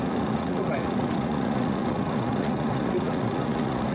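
Steady ventilation and equipment hum of an airliner cockpit, with faint crew voices in the background.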